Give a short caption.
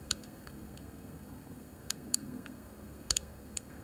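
Light, irregular clicks of a small wooden stirring stick tapping the inside of a tiny plastic cup as it mixes.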